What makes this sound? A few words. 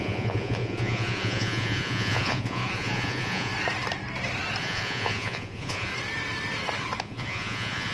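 electric motor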